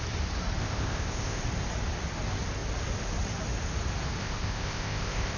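Steady loud rushing of water churning in a ship's wake, with wind buffeting the microphone and a deep rumble underneath.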